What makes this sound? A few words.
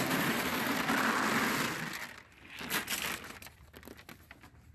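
feed pellets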